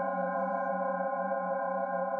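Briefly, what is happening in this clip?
Metal singing bowl held on the palm and struck with a mallet: a sustained, layered ring whose lowest tone wavers slowly.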